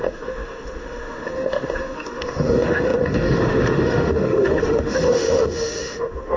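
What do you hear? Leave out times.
Scuba breathing heard underwater through the camera's housing.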